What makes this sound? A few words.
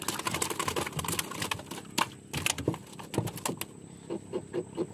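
insects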